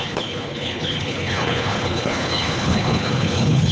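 A heavy fish-cutting knife chopping through fish into a wooden log chopping block: two sharp strikes, about half a second in and just past two seconds, over steady background noise with a few short, high, falling chirps.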